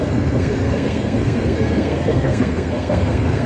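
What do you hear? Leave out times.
BNSF freight train of covered hopper cars rolling past at close range: a steady, loud rumble of steel wheels on the rails.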